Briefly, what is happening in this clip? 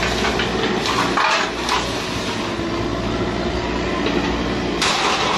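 Yanmar mini excavator's diesel engine running as its bucket tears down a wooden shed: a steady low engine hum.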